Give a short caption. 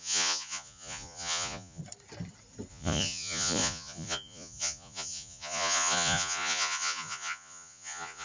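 Hand tools and metal parts clinking and clattering as they are handled and set down.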